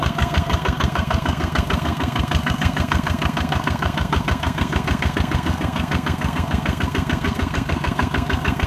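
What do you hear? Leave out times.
Kubota ZT140 single-cylinder diesel engine running steadily while plowing, with a fast, even firing beat.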